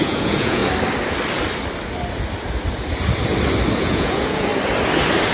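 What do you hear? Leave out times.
Small waves washing onto a sandy shore, with wind buffeting the phone's microphone.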